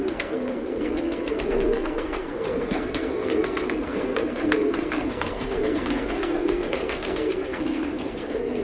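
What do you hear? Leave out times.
A flock of fighting pigeons cooing, with scattered light clicks.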